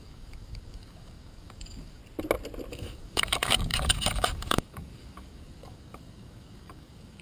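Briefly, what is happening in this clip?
Kayak being handled on the water.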